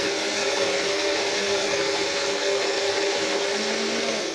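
Electric personal blender motor running steadily at full speed, grinding a jar of thick gravy into a fine paste. Near the end it stops and its whine dies away.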